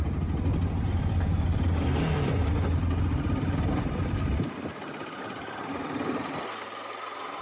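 Bajaj Pulsar RS200 motorcycle riding along at speed, its engine running under a heavy low rumble on the microphone; the low rumble cuts off suddenly about four and a half seconds in, leaving a quieter steady run.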